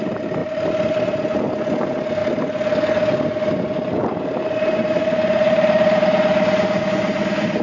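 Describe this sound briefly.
DAF LF55 truck's diesel engine idling steadily.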